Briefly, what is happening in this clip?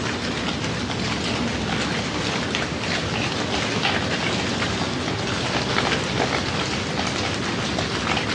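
Steady rain falling, with many close drops ticking on hard surfaces.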